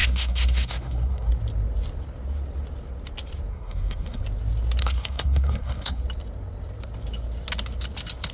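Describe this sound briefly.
Metal hand tool clicking and clinking against a Toyota MMT gear-shift actuator while its motor is being unscrewed.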